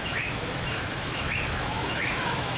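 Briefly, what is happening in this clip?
Birds calling among the branches.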